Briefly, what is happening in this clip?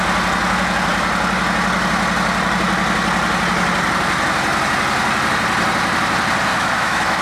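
A few faint clicks and a short beep.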